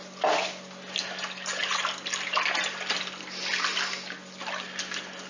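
Liquid cream being poured into the chocolate, egg-yolk and milk mixture, splashing and trickling unevenly. There is a sharp knock about half a second in.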